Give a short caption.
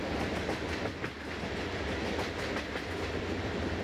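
Passenger train coaches rolling along the track, wheels clicking and clattering over the rails with a steady low hum underneath, heard from an open coach window.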